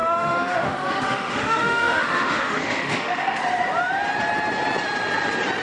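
Expedition Everest roller coaster train running along its track, rolling backward into the dark, with a loud steady rumble and pitched lines that glide upward and hold, which could be wheel whine or riders' screams.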